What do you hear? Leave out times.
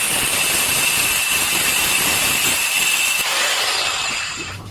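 Handheld angle grinder cutting dry through a stone countertop with an abrasive disc, a steady grinding hiss with a high whine.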